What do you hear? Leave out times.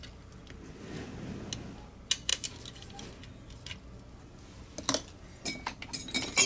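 Irregular small clicks and clinks of a screwdriver and plastic parts as the shell of a Logitech G Pro X Superlight mouse is taken apart.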